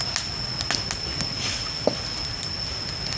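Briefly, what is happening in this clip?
Wood fire crackling, with about ten sharp pops at irregular intervals, over a steady high-pitched whine.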